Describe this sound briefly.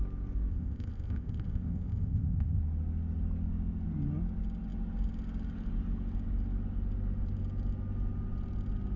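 Mercedes G-Class engine running as the vehicle drives along a sandy track, with heavy wind rumble on a bonnet-mounted camera.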